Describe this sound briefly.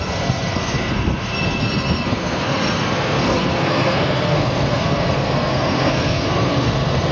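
Jet airliner engines running: a steady high whine over a broad rumble.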